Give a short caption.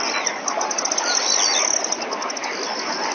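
A large flock of waterfowl calling all at once.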